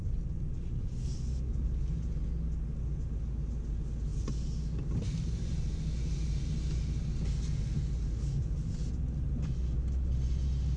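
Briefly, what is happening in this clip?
Cabin sound of a BMW X4 M40i driving over a dirt trail.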